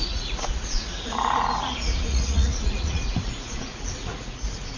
Via S. Francesco, Serra De Conti AN, Italia - Family with woodpeckers
Sony dr 100
Serra De Conti AN, Italy, 26 May